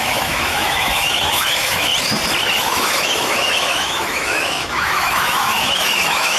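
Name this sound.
RC car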